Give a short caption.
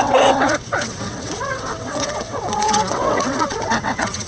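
Backyard chickens clucking.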